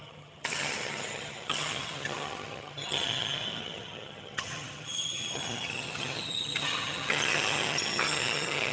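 A doubles badminton rally: a string of sharp racket hits on the shuttlecock at uneven spacing, echoing in a large hall, with short squeaks of shoes on the court in between.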